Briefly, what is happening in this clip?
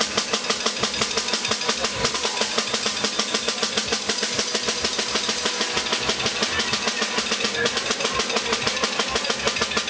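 Snare drum played in a fast, even stream of stick strokes, the drummer checking the drum at a soundcheck.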